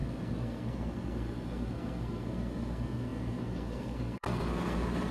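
Steady fan-and-motor hum of a laser engraver switched on and standing by, with a low drone under it. It cuts out for an instant about four seconds in and comes back slightly louder.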